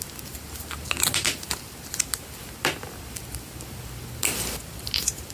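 Sharp clicks and taps from handling a metal lipstick case and a pair of scissors: the cap pulled off, the case clicking and the scissor blades clinking. The loudest come as a quick cluster a second in and a single snap near the end.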